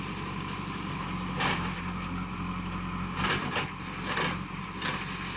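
Backhoe loader's diesel engine running steadily, with several sharp knocks over it, the loudest just under one and a half seconds in and a cluster of others in the second half.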